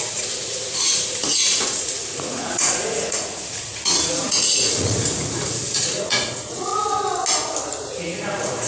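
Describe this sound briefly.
Metal spatula scraping and clinking against a kadhai and a steel plate as fried taro (arbi) is stirred and scooped out, over a light sizzle of hot oil.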